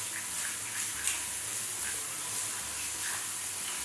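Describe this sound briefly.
Food sizzling as it fries in a pan, stirred with a spatula, with a steady hiss and small scraping ticks.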